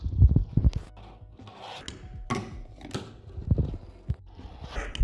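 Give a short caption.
A fingerboard doing tricks on a wooden table: repeated sharp clacks and knocks of the board popping and landing, between wheels rolling and the board scraping along a small ledge.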